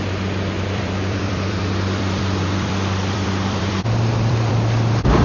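60 hp outboard motor pushing a small aluminium boat at steady speed, a level drone under the rush of wind and water. The engine note steps up slightly about three and a half seconds in, and the sound turns rougher and louder near the end.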